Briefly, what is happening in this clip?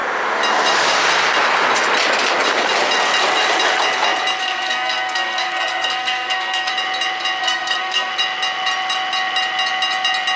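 Electric warning bells of a Dutch automatic half-barrier level crossing ringing with a rapid, even clang while the barriers come down.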